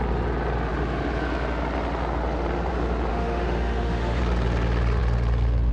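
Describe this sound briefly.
Helicopter's rotor and engine running steadily: a loud, even drone with a deep, steady low beat under a wash of rotor noise.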